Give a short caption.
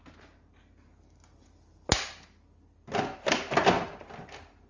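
Plastic PET bottle being handled, with a few light clicks and crackles.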